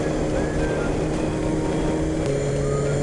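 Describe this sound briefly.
Honda CBR250R motorcycle engine running steadily under way, with wind and road noise.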